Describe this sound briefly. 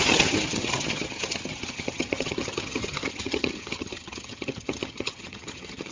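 Mylar foil balloon crinkling and crumpling as hands squeeze it flat to push the air out.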